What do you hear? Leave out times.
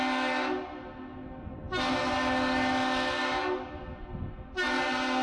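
A horn sounds three long blasts, the first the longest and the next two a little shorter, over a faint steady hum. It is the Great Lakes master salute of one long and two short blasts, sounded between a freighter and the Aerial Lift Bridge.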